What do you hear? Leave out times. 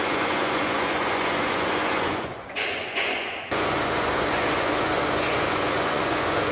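Richpeace 20-head flat embroidery machine running at 1200 RPM, its heads stitching together in a steady mechanical clatter over a constant hum.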